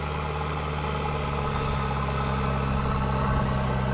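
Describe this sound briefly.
JCB 3DX backhoe loader's four-cylinder diesel engine running under load as it pushes soil with the front bucket, growing steadily louder as the machine comes closer.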